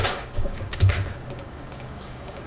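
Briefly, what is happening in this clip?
Computer keyboard typing.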